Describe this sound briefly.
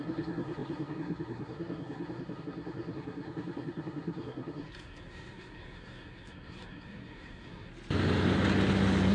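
Engines of military tactical vehicles running: in one stretch the revs rise and fall, in another they hold a steady idle with a fast pulse. The sound changes abruptly at several points.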